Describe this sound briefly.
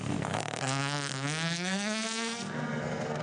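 Turbocharged rally car engines at high revs across several quick cuts.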